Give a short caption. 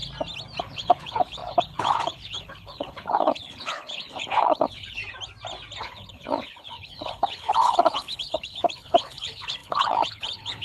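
A broody hen clucking in short low bursts over her newly hatched chicks, which peep rapidly and without a break.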